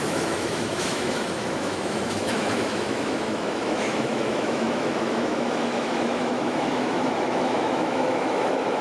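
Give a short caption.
London Underground 1972 Stock tube trains running through a deep-level station: a steady rumble with a motor whine slowly rising as a train pulls out into the tunnel.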